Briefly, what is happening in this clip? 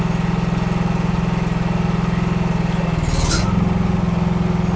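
Pressure washer engine running steadily while the spray gun's trigger is squeezed and released.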